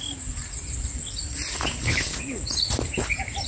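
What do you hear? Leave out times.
Small birds chirping and calling in short, scattered notes, faint against an open-air background.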